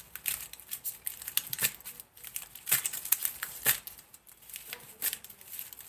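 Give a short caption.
Soft rustling with many scattered clicks and taps.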